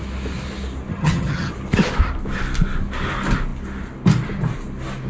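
Knocks, bumps and rustles of a handheld camera being picked up and moved about, starting about a second in, over a steady low hum.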